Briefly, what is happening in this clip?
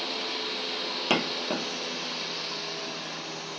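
Steel pickaxe head and wooden handle knocking together as the head is fitted onto the handle.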